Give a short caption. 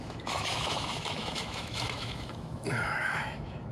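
A hooked largemouth bass thrashing and splashing at the water's surface beside the boat as it is brought to the landing net: a few bursts of splashing and sloshing.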